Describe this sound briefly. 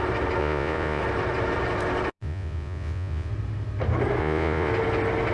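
Metal lathe running steadily under the low hum of a rotary phase converter. After an abrupt cut, the spindle is briefly stopped and only the low hum remains.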